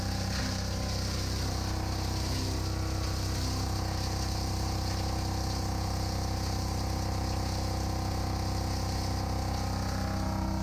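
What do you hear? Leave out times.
ZERMA GSC 300-600 soundproofed granulator running steadily, its rotor knives grinding plastic pieces through a 6 mm screen with the integrated blower. It makes a steady machine hum.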